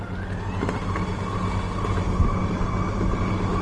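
KitchenAid Professional stand mixer running with a steady motor hum, its flat beater creaming sugar and shortening with eggs in the steel bowl.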